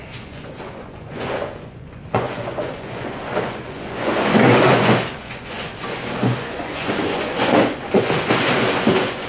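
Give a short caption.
A large stapled cardboard box being opened by hand.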